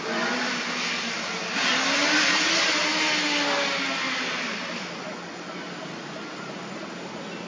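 A vehicle passing by: a rush of engine and road noise that builds, peaks about one and a half to two and a half seconds in and fades away by about four and a half seconds in.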